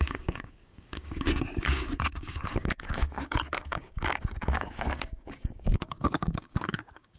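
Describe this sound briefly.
Close handling noise: irregular knocks, clicks, scrapes and rustling as the camera is taken off the rifle and moved around.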